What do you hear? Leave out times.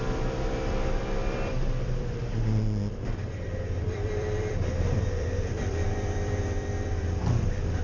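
Race-built, naturally aspirated 4.0-litre Toyota 1UZ-FE VVTi V8 in a GT86, heard from inside the cabin under hard driving on track.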